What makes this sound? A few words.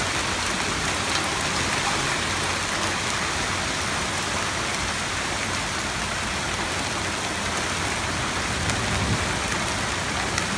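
rain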